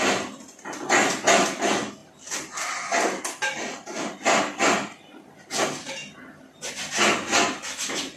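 Kitchen knife scraping and slicing the peel off a vegetable in repeated short strokes, with a brief lull a little past the middle.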